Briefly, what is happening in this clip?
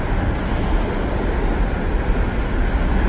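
Airbus A320 jet airliner's engines at takeoff thrust, a loud steady roar as it accelerates down the runway.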